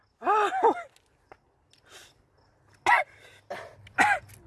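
A young man's short laugh, then two sharp coughs about a second apart, from the burn of a very hot chili sauce he has just tasted.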